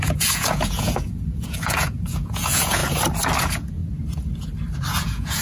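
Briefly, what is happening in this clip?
Paper instruction booklet being handled.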